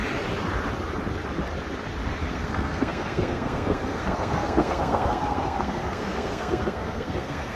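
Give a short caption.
Wind buffeting the microphone: a steady rushing noise with low rumbling gusts that swell and ease.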